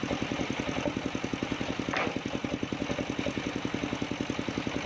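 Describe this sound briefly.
Engine-driven circular sawmill running, its big blade ripping a coconut log lengthwise over the engine's rapid, steady firing.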